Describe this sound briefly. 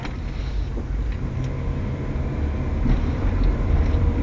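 Car cabin noise while driving.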